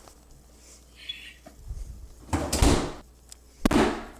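A few handling knocks and two sharp bangs, the second and loudest about four seconds in, fading away after it.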